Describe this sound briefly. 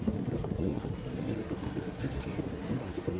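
A ferry boat's engine running steadily, with wind buffeting the microphone. The sound is a constant low rumble with a faint steady hum.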